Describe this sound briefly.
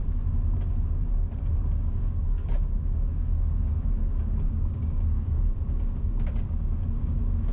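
Scania N230UD double-decker bus under way, heard from the upper deck.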